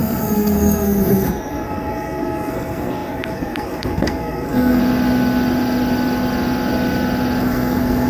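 Onefinity CNC's Z-axis stepper motor jogging the router bit down toward the probe block: a steady motor hum for about a second and a half, then a few light clicks, then a second, longer steady run from about four and a half seconds in.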